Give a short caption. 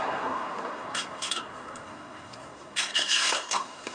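Metal clinking and clattering as a portable liquid-fuel camping stove and its metal parts are handled and set up.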